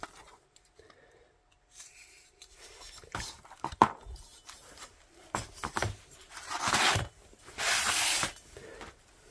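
Aluminium VW cylinder heads being handled on a cardboard sheet: a few light knocks, then two loud scraping rubs about a second each.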